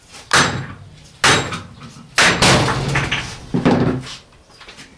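Hammer blows on a Titebond-glued spotted gum test joint held in a bench vice: about five sharp, ringing strikes roughly a second apart, the hardest early on, until the piece breaks off about three and a half seconds in.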